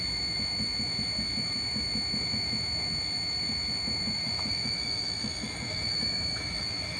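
Electric honey extractor running steadily: a low, pulsing rumble with a constant high whine over it.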